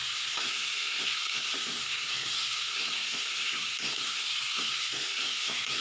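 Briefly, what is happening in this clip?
Egg fried rice sizzling in hot oil in a metal kadhai while a spatula stirs it. A steady sizzle runs under frequent light clicks and scrapes of the spatula against the pan.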